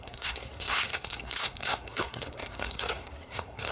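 Trading-card flow-pack wrapper being opened: a rapid run of sharp crinkles and rips, loudest from about half a second to two and a half seconds in.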